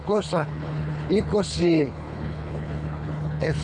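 Steady low engine hum with traffic noise, heard on its own for about a second and a half in the middle between stretches of a man's speech.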